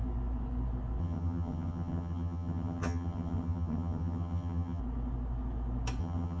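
Steady low hum with two short, sharp clicks about three seconds apart.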